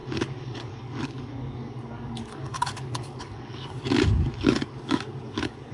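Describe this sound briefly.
Freezer frost being bitten and chewed close to the microphone: irregular crisp crunches throughout.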